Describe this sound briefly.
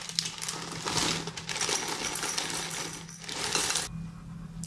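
Scissors snipping open a milk carton with a few sharp clicks.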